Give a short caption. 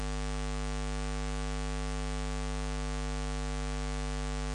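Steady electrical mains hum with a stack of overtones over faint hiss, unchanging throughout.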